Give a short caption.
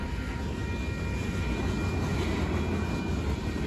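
Freight cars of a mixed freight train rolling past at a grade crossing.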